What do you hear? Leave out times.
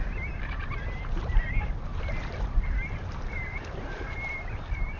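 Flamingo flock calling.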